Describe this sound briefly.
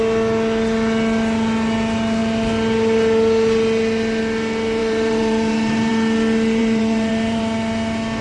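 Horizontal cardboard baler's hydraulic power unit running with a steady, loud whine.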